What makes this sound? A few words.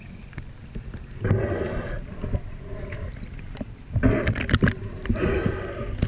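water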